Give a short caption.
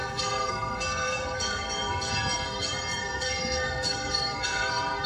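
Orthodox church bells pealing.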